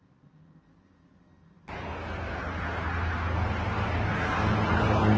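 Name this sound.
car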